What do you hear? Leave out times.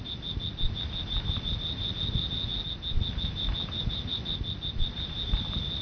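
Rain-and-crickets ambience: a steady rain hiss with crickets chirping in a rapid, even pulsing trill.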